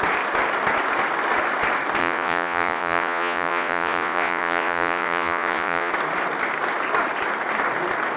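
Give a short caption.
Audience applauding steadily and without a break: sustained clapping at the close of a speech.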